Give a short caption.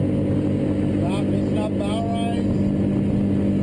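Suzuki DF300 outboard motor running steadily at cruising speed, a level engine hum over hull and water noise, heard from inside the boat's enclosed cabin.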